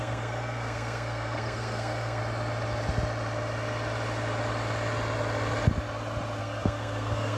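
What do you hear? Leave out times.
IMT 5136 tractor's turbocharged diesel engine working under load as it pulls a disc harrow: a steady low drone that grows slowly louder as the tractor comes closer.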